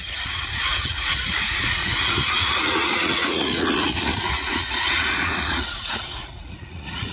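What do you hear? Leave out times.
Arrma Kraton radio-controlled truck driving over pavement and dirt, its electric motor whining over tyre noise.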